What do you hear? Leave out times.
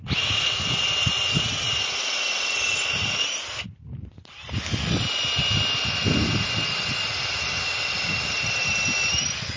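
Ryobi cordless drill boring into a cedar log, its motor whining steadily at high speed in long runs, with three short stops where it cuts out and starts again.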